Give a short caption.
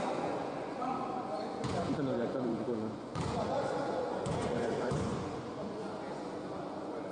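Basketball bouncing on a hardwood gym floor, with players' voices calling out and echoing in the hall.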